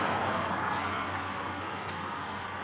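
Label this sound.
traffic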